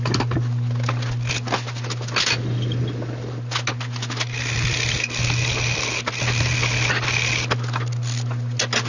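Hand filing of weld built up on the steel lugs of a splined hub held in a bench vise: metal scraping strokes with a longer scraping stretch in the middle, and sharp metallic clicks and taps as the file and part are handled. The lugs are being filed down to fit without play. A steady low hum runs underneath.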